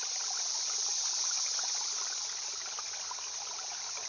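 Stream water running steadily: an even rushing hiss with fine trickling splashes.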